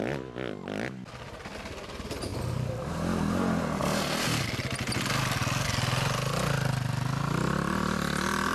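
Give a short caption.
Dirt bike engines revving hard, the pitch swinging up and down repeatedly as the throttle is worked during a hill climb.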